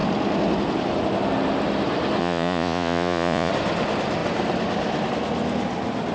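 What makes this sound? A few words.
truck engine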